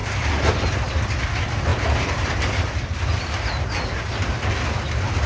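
Doves cooing, with a few short, high bird chirps about two and a half to three and a half seconds in, over a steady low rumble.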